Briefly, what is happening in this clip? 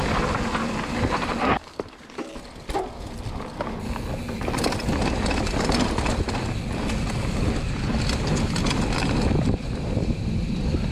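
Mountain bike riding fast down a rough dirt and gravel track: wind rushing over the GoPro's microphone with the tyres rumbling and the bike rattling over stones.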